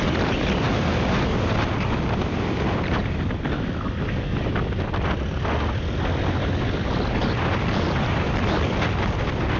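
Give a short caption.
Honda XRE190's single-cylinder engine running under way, with heavy wind noise on the microphone.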